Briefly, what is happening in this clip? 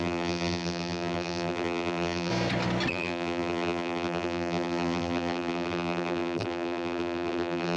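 Hitachi Zaxis mini excavator's diesel engine running steadily.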